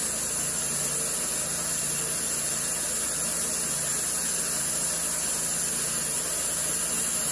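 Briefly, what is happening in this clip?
Cook's MP-32 band sawmill running steadily, its engine and band blade sawing through a log.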